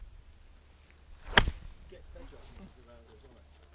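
A golf iron striking a ball out of long rough: one sharp crack about one and a half seconds in.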